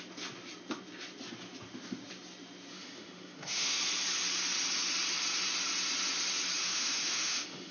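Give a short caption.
A few light clicks and knocks.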